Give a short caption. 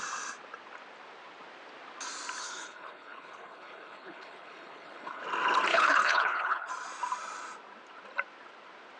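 Scuba diver breathing through a regulator underwater.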